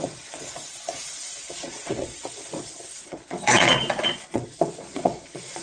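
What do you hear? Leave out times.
Kitchenware being handled: scattered clinks, knocks and scraping of dishes and utensils.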